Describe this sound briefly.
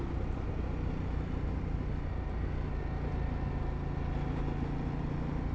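Ducati Multistrada motorcycle engine running steadily while riding a gravel road, its pitch drifting a little up and down with the throttle, mixed with wind and tyre noise.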